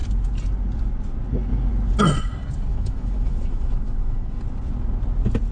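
Car cabin sound while creeping slowly into a parking spot: a steady low engine and road rumble with scattered light clicks and rattles. About one and a half seconds in comes one short, loud pitched sound, the loudest moment.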